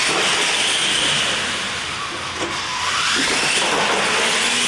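Radio-controlled monster trucks racing: their motors set off with a sudden whine and hiss, ease back around two seconds in, then whine rising in pitch again as they drive on.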